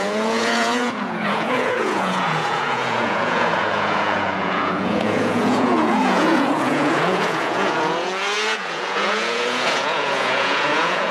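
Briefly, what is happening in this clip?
Drift cars sliding past one after another, engines revving up and down through the corners over screeching tyres.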